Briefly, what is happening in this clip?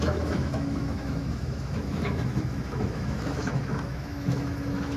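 Kobelco crawler excavator's diesel engine running steadily, with a steady whine from its hydraulics that comes and goes, while its crusher bucket works a rock pile and stones knock and clatter irregularly.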